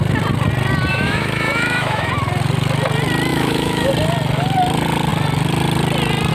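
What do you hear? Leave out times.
The small engine of a Suzuki underbone motorcycle pulling a passenger sidecar runs steadily as it is ridden over rough dirt. Children's voices call out over it throughout.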